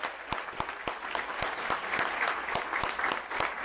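Audience applauding, with one pair of hands clapping loud and close at a steady pace of nearly four claps a second over the crowd's clapping.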